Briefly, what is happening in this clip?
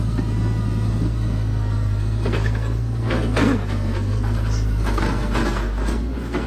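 Caterpillar 312C tracked excavator's diesel engine running steadily under load as it claws up a steep dirt slope with its boom and bucket. Now and then come sharp clanks, with a faint whine at times.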